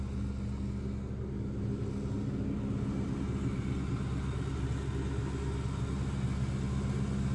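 Freightliner FLD semi truck's diesel engine idling steadily.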